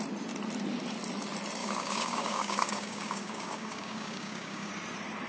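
Plastic toy auto rickshaw rolling across rough concrete, a steady gritty rumble of its small wheels on the ground.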